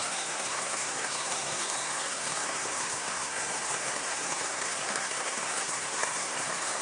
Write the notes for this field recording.
a snappy stream flowing towards the lake at the Buki nature reserve (roland r-07)